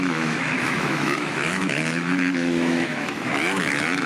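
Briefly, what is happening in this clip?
Motocross bike engines revving on the track, loud and continuous, the pitch climbing and dropping again and again as riders throttle up and shift over the jumps.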